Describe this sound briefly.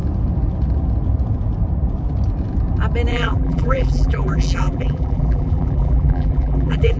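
Steady low road and engine rumble inside a moving car, with a person talking over it at intervals.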